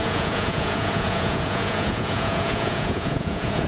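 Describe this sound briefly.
Motorboat engine running steadily under way, with wind buffeting the microphone and water rushing past the hull.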